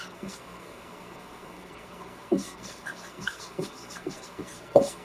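Dry-erase marker writing on a whiteboard: short scratchy strokes and small squeaks, broken by a few sharp knocks of the marker against the board. The loudest knock comes about five seconds in.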